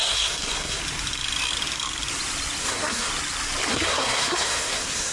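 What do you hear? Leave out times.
Water splashing and churning as a hooked alligator of about six feet thrashes on the line, fighting with its tail, with a few louder splashes along the way.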